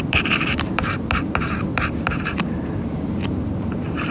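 Stylus tapping and scratching on a tablet's glass screen as words are handwritten: a quick run of light taps with soft scratching between them, thinning out to a few faint ticks a little past halfway.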